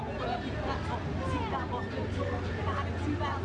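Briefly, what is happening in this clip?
A crowd of young men talking and calling out over one another, with street traffic and a vehicle engine running underneath.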